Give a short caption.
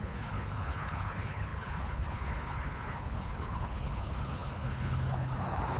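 Steady highway traffic.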